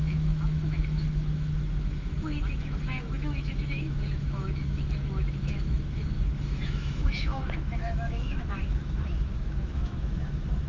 Soundscapes > Indoors
Inside Airplane, Bangkok, Thailand (Feb 20, 2019)
Recording from inside an airplane arriving in Bangkok. Includes engine hum, cabin noise, and muffled announcements.
airplane, ambient, Bangkok, cabin, engine, flight, interior, Thailand, transport, travel